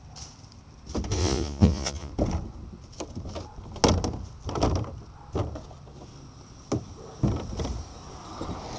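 Irregular close-up thumps, knocks and rustling of handling around a green plastic wheeled trash cart, starting about a second in and thinning out near the end.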